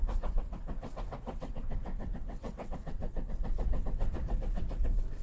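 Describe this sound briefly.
DR Class 99.23 2-10-2 tank steam locomotive No. 99 236 working a train: a quick, even run of exhaust chuffs from the chimney, with wind rumbling on the microphone.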